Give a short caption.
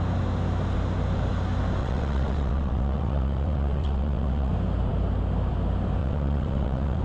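Ferry's engines giving a steady, unchanging low drone, with an even rushing noise over it.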